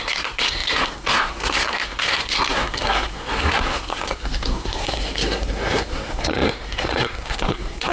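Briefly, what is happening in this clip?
Close-miked crunching of crushed ice and small ice cubes being bitten and chewed: a rapid, dense crackle of crunches without pause, with a plastic spoon scraping through the crushed ice in the bowl.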